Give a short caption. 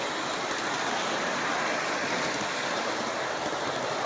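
Ride-on miniature railway cars rolling along a 1-inch-scale track.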